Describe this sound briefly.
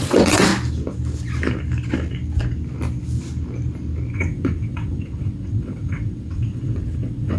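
Close-up chewing and crunching of roasted habanero honey peanuts.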